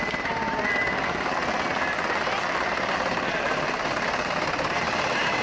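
Military helicopter flying low overhead, its rotor blades chopping loudly and steadily.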